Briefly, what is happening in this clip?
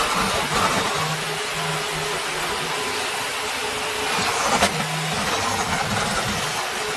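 Electric jigsaw mounted in a homemade saw table, running steadily as its blade cuts 10 mm plywood blanks.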